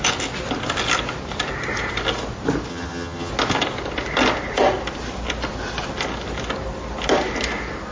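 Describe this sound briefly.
Small hand wrench clinking and clicking against the battery terminal bolts and nuts as the wire connections are tightened.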